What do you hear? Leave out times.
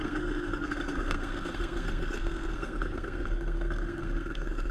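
Yamaha Banshee's twin-cylinder two-stroke engine running as the quad rides along.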